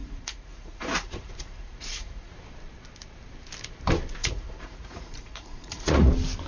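Metal clunks and clicks from a small hand-lever metal guillotine (bench shear) being worked and handled, with short metallic ringing. The loudest is a heavy clunk about six seconds in, followed by a quick run of clicks near the end.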